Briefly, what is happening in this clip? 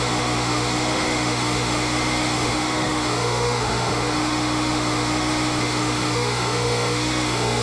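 Petrol engine of a portable bandsaw mill running hard while its band blade cuts through a green ironbark log.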